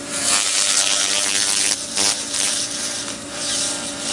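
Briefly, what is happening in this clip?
Handheld laser rust-removal cleaner working on a rusty metal grate: a steady electric hum under a fizzing hiss that swells and fades as the head sweeps over the rust.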